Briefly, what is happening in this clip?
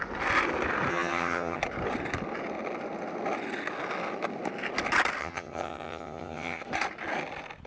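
Skateboard wheels rolling over rough tarmac with scattered clacks of the board hitting the ground.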